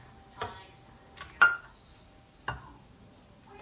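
A few light clicks and knocks over a quiet room as an egg is tipped from a small plastic cup into a stainless steel stand-mixer bowl; the sharpest comes about one and a half seconds in and rings briefly.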